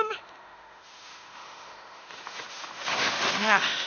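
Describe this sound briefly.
Rustling of thin tent fabric and scraping of fibreglass tent poles as they are worked into the sleeves, broken by short high-pitched wordless exclamations of strain.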